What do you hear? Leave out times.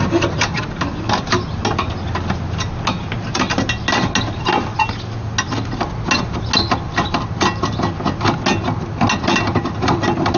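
Screwdriver working a screw out of the metal burner housing of a propane camper fridge.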